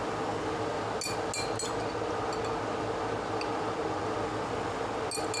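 Metal fork clinking against a glass jar while fishing out red pepper strips: three light clinks about a second in, and two more near the end.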